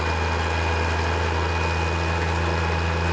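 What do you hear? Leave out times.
Engine of a cable-logging yarder (donkey engine) running steadily while it winches a load along a skyline cable.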